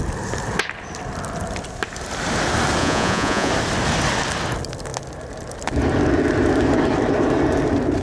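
A fire burning inside a log being hollowed out, surging in rushes as air is blown into it through a long metal tube. The longest and loudest rush comes past the middle, and sharp pops from the burning wood sound about three times.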